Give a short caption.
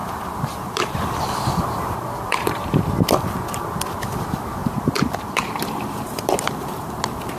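Softball smacking into leather gloves during an infield fielding and throwing drill: sharp pops at irregular intervals, sometimes two close together, over a steady hiss.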